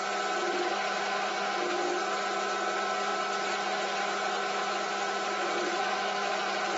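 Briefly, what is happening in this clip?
Metal lathe running steadily, a hum of its motor and gears with a few constant tones, as a carbide insert tool turns and chamfers a steel part.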